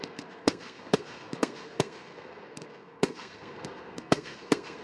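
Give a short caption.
A 49-shot consumer fireworks cake firing.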